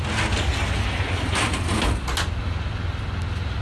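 Small passenger ferry's engine running, a steady low rumble, with a few short sharp clicks and knocks about one and a half to two and a half seconds in.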